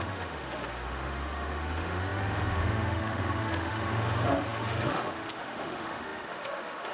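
Land Rover Defender's engine labouring as the vehicle drives over soft sand dunes, heard from inside the cab, with knocks and rattles from the body. The engine note drops away about five seconds in.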